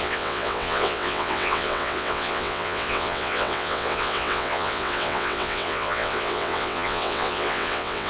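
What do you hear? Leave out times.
A thin stream of water from a small pump's outlet tube pouring steadily into a shallow pool, with a continuous trickling splash.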